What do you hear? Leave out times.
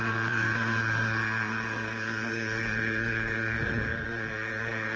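Traxxas Revo 3.3 nitro RC truck's small two-stroke glow engine idling steadily.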